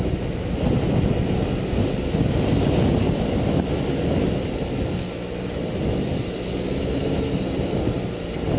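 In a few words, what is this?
4WD ute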